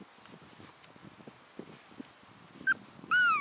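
Boxer puppy giving a brief squeak, then a loud whining yelp that falls in pitch near the end, over the soft scuffling of puppies playing on a blanket.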